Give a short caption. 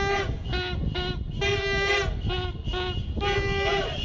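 Plastic horns blown in a repeating rhythm: a long toot.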